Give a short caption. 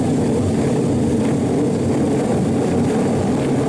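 Racing motorcycles' twin-cylinder engines running together at high revs.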